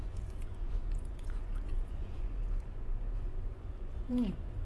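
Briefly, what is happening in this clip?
Close chewing and biting of crisp fresh lettuce salad, with faint crunchy clicks, over a steady low hum.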